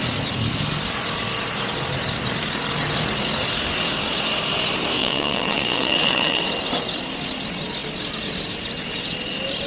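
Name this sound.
ambient noise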